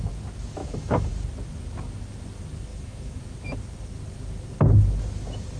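Sharp bangs over a low rumbling background: a smaller one about a second in, then two loud ones about a second apart near the end, each with a short booming tail.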